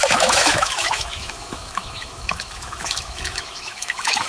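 A large hooked carp thrashing and splashing at the water's surface as it is played on the line. The splashing is loudest in the first second, then smaller splashes follow, with another short burst near the end.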